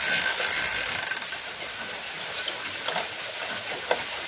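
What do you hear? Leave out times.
Winding crank raising the weights of a three-weight Vienna wall clock with grande sonnerie, its ratchet clicking.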